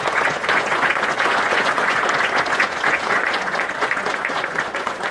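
A group of people applauding, a steady patter of hand claps that thins out near the end.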